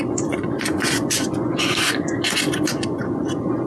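Foam board being handled, bent and pressed together, its paper facing rubbing and creaking under the fingers in irregular short scratchy rustles, over a faint steady hum.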